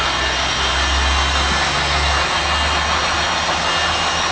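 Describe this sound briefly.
Blade MSR micro RC helicopter's small electric motors and rotors whirring steadily in flight, with a thin high whine.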